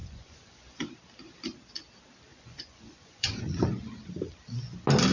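Scattered light clicks and taps from a screwdriver and bicycle hub parts being handled during hub bearing work, with a louder knock near the end.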